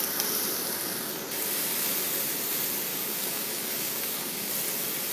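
Chopped onion and green onion sizzling in hot oil in a frying pan: a steady hiss that dips briefly about one and a half seconds in.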